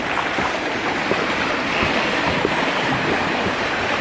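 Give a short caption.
Steady rush and splash of water along a small sailboat's hull under way, with wind noise.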